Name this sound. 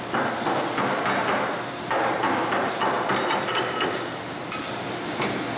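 metal tapping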